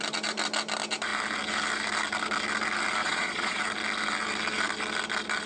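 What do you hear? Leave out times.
Spark discharges of a homemade resistor-capacitor EDM machine crackling as stacked thin phosphor-bronze sheet electrodes burn under water, in irregular snaps.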